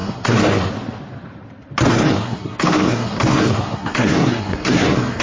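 Rifle gunfire fired shot by shot, each shot ringing out with an echoing tail. One shot comes first, then after a pause of about a second and a half a steady string of shots follows, about every two-thirds of a second.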